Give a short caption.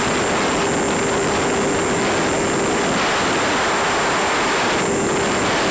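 Loud, steady drone of a Multiplex EasyStar RC plane's electric motor and propeller in flight, holding one pitch with a high thin whine above it, heard from a camera strapped to the plane's belly, with heavy wind rush over the microphone.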